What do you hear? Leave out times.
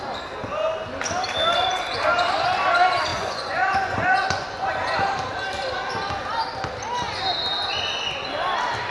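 Indoor basketball game sound: many overlapping voices of players and spectators calling out, a basketball bouncing on the hardwood floor, and several short high sneaker squeaks.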